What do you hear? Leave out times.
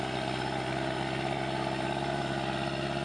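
An off-road vehicle's engine running steadily.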